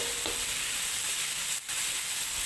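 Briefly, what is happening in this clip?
Sliced bamboo shoots sizzling in hot oil in an aluminium wok, stirred with a spatula that now and then scrapes and clicks against the metal.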